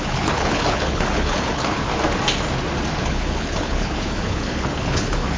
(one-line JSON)
{"title": "stromboli, ginostra - rain and wind", "date": "2009-11-05 11:28:00", "description": "rainy day, aggressive sirocco winds tortouring nerves", "latitude": "38.79", "longitude": "15.19", "altitude": "94", "timezone": "Europe/Rome"}